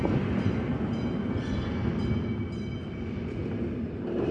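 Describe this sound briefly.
Two-car light rail train approaching along street-running track.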